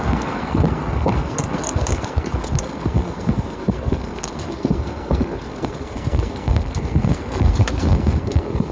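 Footsteps of a person walking on a paved street, close to the microphone: a string of sharp knocks about two a second.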